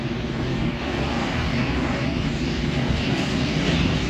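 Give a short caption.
Freight train hauled by an electric locomotive passing through a station, its wagons' wheels rumbling steadily on the rails.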